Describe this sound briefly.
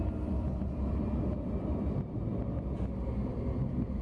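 Interior running noise of a Nottingham Express Transit Bombardier Incentro tram moving along the line: a steady rumble of wheels on rail.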